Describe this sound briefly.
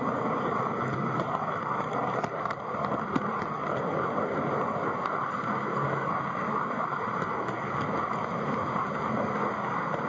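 O gauge model train running along the track, heard from the wagon it propels.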